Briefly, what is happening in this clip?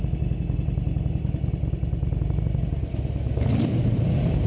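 2004 Harley-Davidson Sportster 883's air-cooled V-twin engine running steadily at low speed, a deep rumble.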